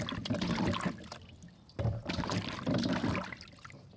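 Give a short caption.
Hands sloshing peeled green banana pieces in a steel bowl of water, in irregular splashes, with water trickling and dripping as the pieces are lifted out.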